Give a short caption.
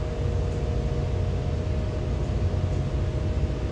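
Cabin noise inside a 2020 Gillig BRT 40-foot transit bus under way: a steady rumble of engine and road with a constant whine, and a few brief hisses.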